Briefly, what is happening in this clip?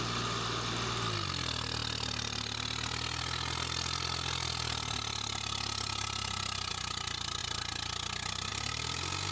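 Swaraj 855 FE tractor's three-cylinder diesel engine working under load in deep mud.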